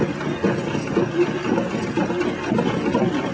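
Homemade compound planetary pendulum inertial-drive machine running, its motor-driven whirling pendulum arms making a busy mechanical clatter of small knocks and rattles.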